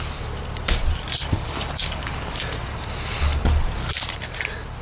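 A small neck knife working into wood: irregular crisp crunches and clicks about every half second to a second, two of them with a dull knock. The loudest crack comes a little after four seconds in.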